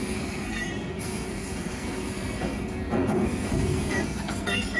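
Metalworking shop noise: a steady low machinery rumble with short ringing metal clanks, and a louder clatter about three seconds in.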